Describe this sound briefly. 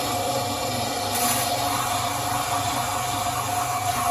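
Axminster Craft AC250WBS water-cooled wet-stone sharpener running steadily, its grinding stone turning towards the user, with the rub of a scissor blade, held flat in the scissor jig, being ground against the wet stone.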